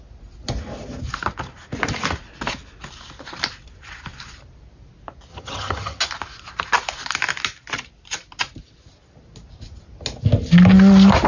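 Paper sticker sheets and planner pages rustling and sliding as they are picked up and handled, in short scattered bursts with a few light clicks. Near the end, the loudest moment, a brief low hum.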